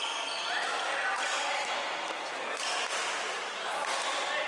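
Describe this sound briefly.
Badminton rackets striking a shuttlecock again and again through rallies, sharp cracks echoing in a large hall, over indistinct voices.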